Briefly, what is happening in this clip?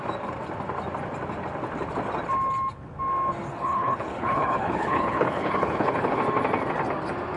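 S12X Vita Monster mobility scooter running over rough ground, with steady motor and tyre noise.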